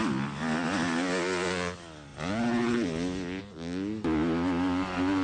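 Four-stroke motocross bike engine revving hard, its pitch climbing and dropping several times as the throttle is opened and rolled off, with a brief dip in level about one and a half seconds in.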